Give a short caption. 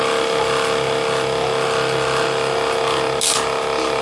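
Small electric cotton candy machine running: its motor spins the spinner head with a steady whine.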